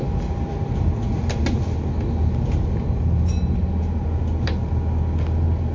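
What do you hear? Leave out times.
Interior of an Alexander Dennis Enviro400 hybrid double-decker bus under way: a steady low rumble from the drivetrain and road with a constant high tone running through it, and frequent small rattles and clicks from the bodywork.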